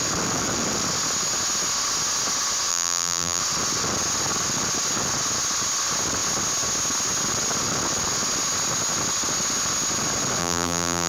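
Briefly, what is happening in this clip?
Electric angle grinder running with its disc grinding a small metal ring part: a steady high whine over a rasping grind.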